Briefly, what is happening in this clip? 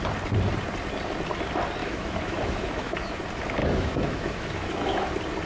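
A blue plastic drum knocking and scraping against wet concrete as a young polar bear presses and pushes it with its forepaws, a few separate knocks over a steady rushing background.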